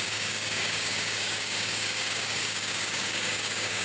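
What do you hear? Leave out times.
JCB tractor engine running steadily under load while driving PTO-powered FAE implements, a tiller churning soil and a mulcher shredding brush.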